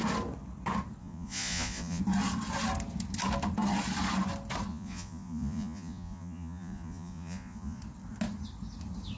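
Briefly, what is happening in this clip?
Straw fire crackling in a clay chulha under an iron tawa as rotis cook, with scattered clicks and knocks from handling the bread and pan.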